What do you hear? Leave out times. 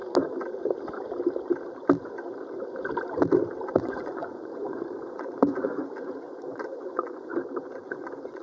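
Muffled rush of river current picked up by a camera held underwater in its housing, with scattered ticks and knocks.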